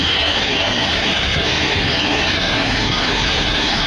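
Steady whir of a cordless power tool driving a canoe's paddle wheels, with the wheels churning the water.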